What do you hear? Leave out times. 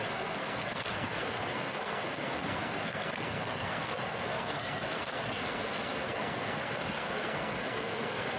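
A small stream flowing steadily, with a few light knocks.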